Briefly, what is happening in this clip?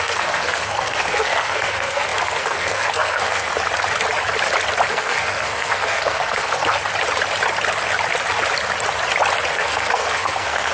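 Steady rushing, trickling noise like a flowing stream, unbroken and even in level.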